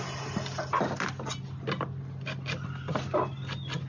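Scattered light clicks and taps of a steel tape measure and pencil being handled against a timber post on a wooden workbench, with a louder knock near the end. A low steady hum runs underneath.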